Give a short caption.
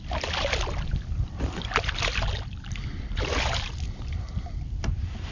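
Shallow water splashing and sloshing in repeated bursts as a small fish is handled and lifted out by hand, over a steady low rumble.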